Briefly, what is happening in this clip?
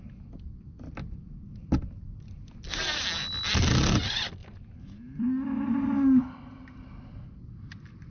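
Cordless impact driver driving screws through a diamond-plate metal wall into pilot holes, in three bursts of whirring and hammering.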